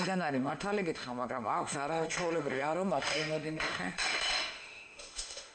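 A woman talking, with clinks and rattles of kitchen containers and utensils being handled.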